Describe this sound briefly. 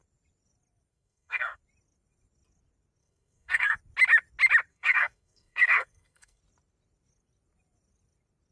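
Grey francolin (teetar) calling: one short harsh note.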